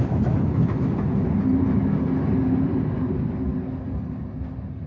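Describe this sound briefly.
Steam locomotive 50 3501, a DR class 50 engine, rolling along the depot track with steam hissing and the train running on the rails. The sound builds as it approaches, is loudest as it passes, and fades as it moves away.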